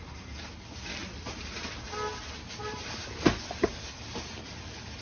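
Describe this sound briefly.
Handling knocks of a phone and its box against a glass shop counter.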